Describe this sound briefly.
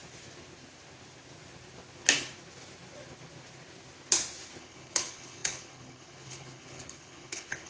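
Eggs being cracked on a bowl and their shells handled: a series of sharp taps and clicks.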